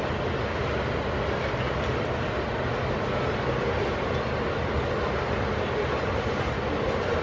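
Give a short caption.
Loaded iron-ore wagons of a freight train rolling past: a steady, unbroken rumble of the cars' wheels on the rails.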